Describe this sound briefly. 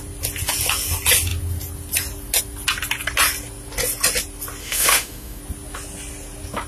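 Oracle cards being handled and shuffled: a string of short, irregular clicks and crisp rustles.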